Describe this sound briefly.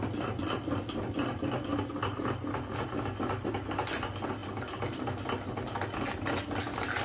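Meat grinder running steadily with a constant mechanical hum while it crushes whole eggs, shells crackling densely as the mash is forced through the plate.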